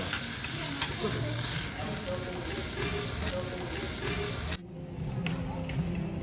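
A metal spoon stirring and scraping rice in a hot stone dolsot bibimbap bowl, with sizzling from the heated stone and many small clicks of the spoon against the bowl. It cuts off suddenly about four and a half seconds in, giving way to a quieter background.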